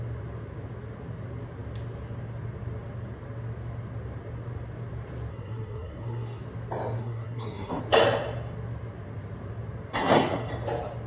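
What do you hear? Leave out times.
Kitchen clatter: cookware and cupboards being handled at a kitchen counter.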